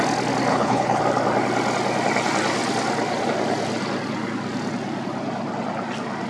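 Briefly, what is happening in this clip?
Propeller aircraft engine running.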